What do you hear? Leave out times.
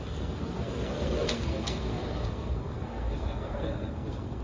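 Urban street ambience: a steady low rumble of road traffic under faint, distant voices.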